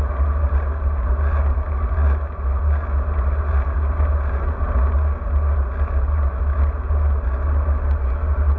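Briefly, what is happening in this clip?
Wind buffeting the microphone of an action camera on a moving road bicycle: a steady low rumble mixed with tyre and road noise at riding speed.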